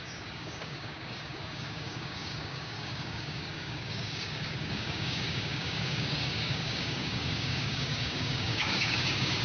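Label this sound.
bird, train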